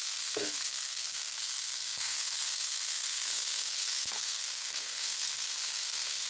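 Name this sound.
frying food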